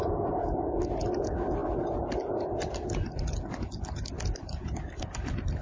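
Computer keyboard typing: a run of irregular keystroke clicks starting about half a second in, over a steady low background rumble.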